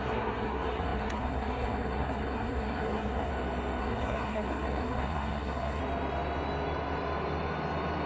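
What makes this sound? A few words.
train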